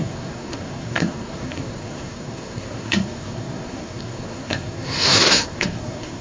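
Trading cards being flipped through by hand: a few light, irregularly spaced clicks as cards are slid off the stack, and one louder sliding swish about five seconds in.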